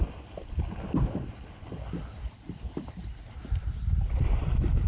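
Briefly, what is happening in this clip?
Wind on the microphone as an uneven low rumble aboard a small inflatable boat at sea.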